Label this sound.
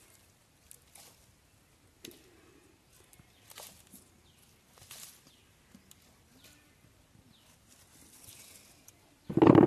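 bird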